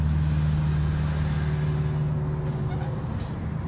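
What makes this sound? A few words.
engine hum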